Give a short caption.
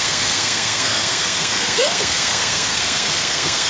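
Steady rushing of water from a partly frozen waterfall.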